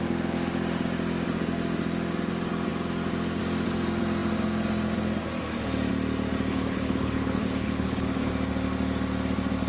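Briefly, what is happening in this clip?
1965 Lawn-Boy model 5233 mower's two-stroke engine running steadily, with its freshly rebuilt piston, cylinder and crank.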